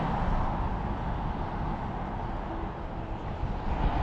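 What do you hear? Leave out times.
Wind buffeting a helmet-mounted action camera on a moving bicycle, a steady low rumble. A vehicle passes on the adjacent road.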